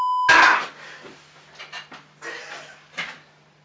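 A short censor bleep, a single steady beep tone, followed at once by a loud, sudden burst of sound about half a second in. For the rest, only faint scattered noises over a low steady hum.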